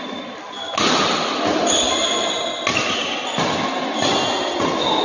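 Badminton rally: a racket striking the shuttlecock with a series of sharp hits, echoing in a large sports hall.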